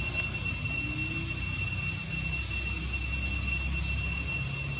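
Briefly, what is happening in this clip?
Steady high-pitched drone of insects that does not change, over a low rumble.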